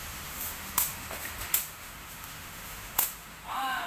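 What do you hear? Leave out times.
A sepak takraw ball being kicked back and forth in a rally: about seven sharp knocks of foot on the hollow woven ball, spaced unevenly.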